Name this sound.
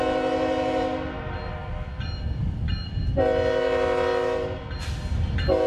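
train horn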